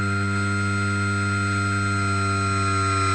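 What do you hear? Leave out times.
Electric motor and spinning propeller of a HobbyZone Super Cub RC plane in flight, heard close up from a camera mounted on the plane. It gives a steady hum with a high whine above it and holds an even pitch throughout.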